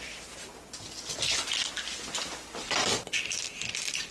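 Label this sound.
dishwashing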